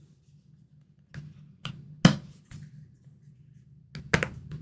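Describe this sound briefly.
A Spigen plastic phone case being handled and pressed onto an iPhone 12, giving a series of sharp clicks and knocks.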